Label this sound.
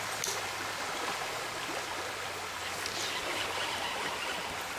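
river water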